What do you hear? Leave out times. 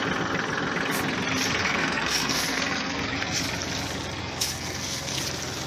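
Massey Ferguson 1433 compact tractor's diesel engine running steadily at idle, with a few scattered short clicks over it.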